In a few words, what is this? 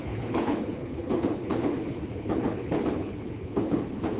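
train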